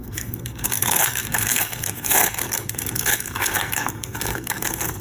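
Foil wrapper of a Pokémon TCG booster pack crinkling and tearing as it is opened by hand. A dense crackle starts about half a second in and dies away near the end.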